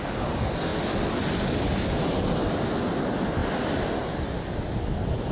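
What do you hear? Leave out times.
Ocean surf breaking and washing up a sandy beach, swelling and easing in long surges.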